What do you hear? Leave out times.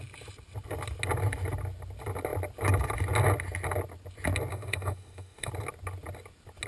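Low rumbling handling noise and wind on a body-worn action camera's microphone as a paintball player moves through rocks and brush, with scattered knocks and rustles.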